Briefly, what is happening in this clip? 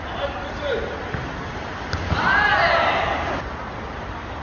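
Jokgu rally: players' short shouted calls, with several sharp smacks of the ball being kicked and bouncing off the court, over a steady low rumble.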